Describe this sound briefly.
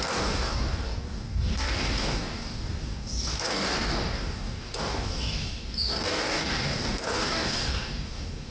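Squash rally.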